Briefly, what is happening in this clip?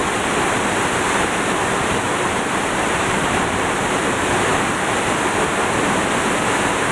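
Steady, unbroken rush of falling water from La Fortuna waterfall.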